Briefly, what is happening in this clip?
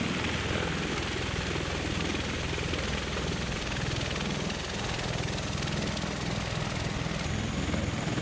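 MV-22B Osprey tiltrotors in helicopter mode, their twin proprotors and Rolls-Royce turboshaft engines giving a steady, loud rotor noise heavy in the low end, its tone changing slightly a couple of times.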